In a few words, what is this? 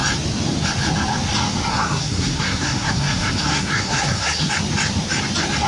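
pencil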